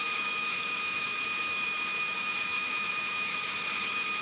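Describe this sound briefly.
Aero L-39 Albatros jet trainer's turbofan engine idling on the ground: a steady rushing sound with a constant high-pitched whine that does not change.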